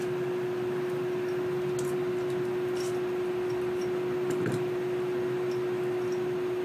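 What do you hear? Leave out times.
A steady hum in the room, with a few faint clicks and taps of the metal parts of a Schlage deadbolt being fitted together by hand.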